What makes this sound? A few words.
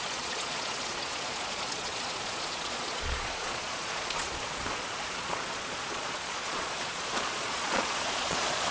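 waterfall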